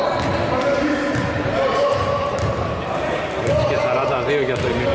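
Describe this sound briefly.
A basketball being dribbled on a hardwood gym court during play, with voices over it and the hall's echo.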